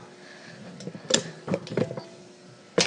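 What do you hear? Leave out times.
A 12-ton hydraulic pipe bender being worked, giving a string of irregular sharp clicks and knocks from its pump and ram as it bends steel pipe.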